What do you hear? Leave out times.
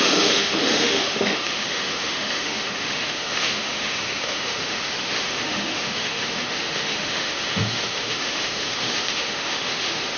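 Spiced tomato and green-chilli broth boiling and sizzling steadily in a pot on a gas burner as its water cooks down, with a few brief light knocks.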